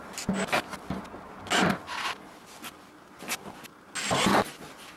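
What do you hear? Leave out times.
Irregular knocks, scrapes and rustles of hands-on door installation work: tools and parts being handled and shoes shuffling on paper floor covering, with a few longer rubbing sounds.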